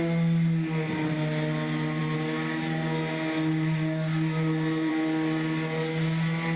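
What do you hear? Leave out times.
Electric orbital sander running against a truck bed floor. Its motor makes a steady hum that wavers slightly in pitch as it is worked across the surface.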